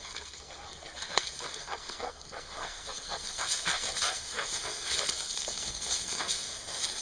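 A gundog panting, with the rustle and swish of movement through long grass.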